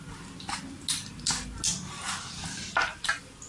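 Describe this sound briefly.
Bare hand mixing a curd and spice marinade on a stainless steel plate: soft wet squishing.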